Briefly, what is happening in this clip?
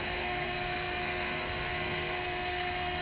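RC helicopter's motor and rotor heard from a camera mounted on the helicopter: a loud, steady whine of several tones over a rushing noise.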